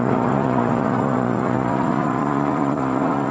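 Snowmobile's two-stroke engine running steadily as the machine drives away, its pitch sagging slightly midway and climbing again near the end.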